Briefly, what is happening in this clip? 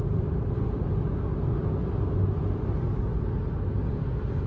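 Steady road and engine rumble inside a car's cabin at highway speed.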